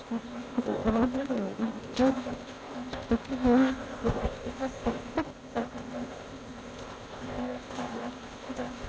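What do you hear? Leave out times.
Honeybees buzzing around opened hives, a dense steady hum of many wingbeats with individual bees swelling louder as they fly close past. Scattered clunks of wooden hive boxes and frames being handled sound through it.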